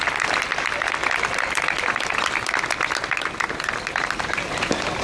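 Audience applauding: many hands clapping in a dense, irregular patter.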